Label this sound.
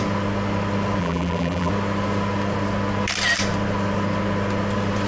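camera shutter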